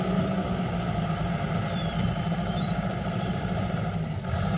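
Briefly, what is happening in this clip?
Farm tractor running under load, pulling a rotary tiller and six-row seeder through the soil, with a steady low engine drone.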